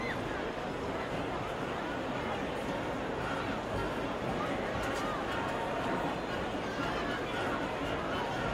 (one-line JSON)
{"title": "Zürich, Bellevue, Schweiz - Umzug", "date": "2005-04-18 17:29:00", "description": "Die Zünfte treffen bei dem Sechseläuteplatz ein. Volk, Blechmusik, Trommel\nSechseläuten ist ein Feuerbrauch und Frühlingsfest in Zürich, das jährlich Mitte oder Ende April stattfindet. Im Mittelpunkt des Feuerbrauchs steht der Böögg, ein mit Holzwolle und Knallkörpern gefüllter künstlicher Schneemann, der den Winter symbolisiert.", "latitude": "47.37", "longitude": "8.55", "altitude": "409", "timezone": "Europe/Zurich"}